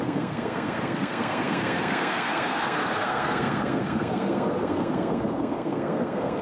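Ocean surf breaking and washing up the sand, with wind buffeting the microphone. The wash swells louder and hissier about one and a half to three and a half seconds in.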